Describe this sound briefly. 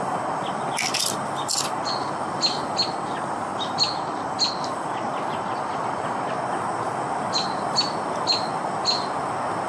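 A small bird chirping, short high notes repeated irregularly, over a faint steady hiss of background noise.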